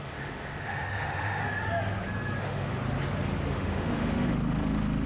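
A rooster crowing once, one drawn-out call of about two seconds. In the last second or so a low hum grows louder.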